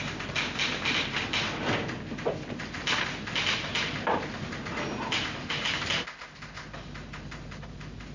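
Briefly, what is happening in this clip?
A rapid, irregular clatter of small clicks and knocks with two brief squeaks.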